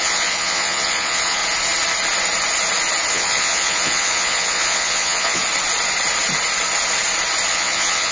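Chopped bitter gourd, onion and garlic sizzling gently in oil in a kadai over a gas flame: a steady hiss with a few faint crackles.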